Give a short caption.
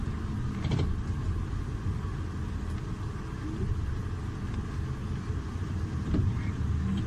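Iveco Urbanway 12 Hybrid city bus idling at a stop, a steady low rumble.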